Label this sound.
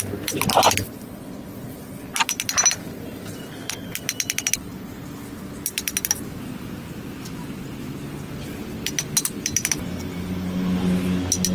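trowel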